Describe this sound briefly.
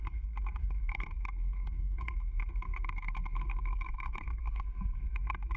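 ATV engine running steadily as the quad rides over a rough dirt trail, with a constant low rumble.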